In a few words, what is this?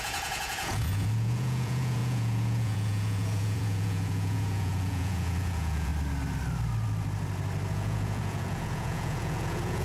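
car engine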